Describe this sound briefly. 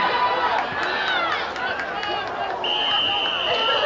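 Spectators yelling and cheering during a football play, several voices at once.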